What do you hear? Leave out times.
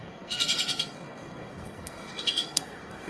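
High-pitched bleating of young flock animals.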